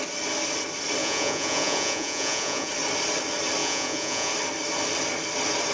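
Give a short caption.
Vertical lathe cutting a spinning metal workpiece.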